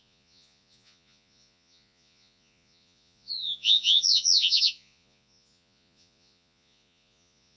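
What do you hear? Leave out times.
Caged songbird singing.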